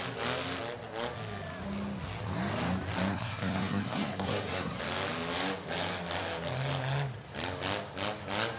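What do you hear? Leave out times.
Six-cylinder demolition derby cars' engines revving up and down hard, with their pitch rising and falling over and over.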